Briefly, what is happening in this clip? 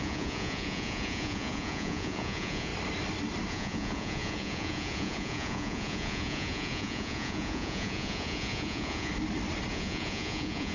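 A freight train's wagons passing close by at speed: a steady, unbroken running noise of steel wheels on the rails that holds at the same level throughout.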